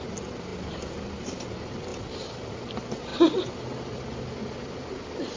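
Steady low room hum with one short voice sound, a brief exclamation or laugh, about three seconds in.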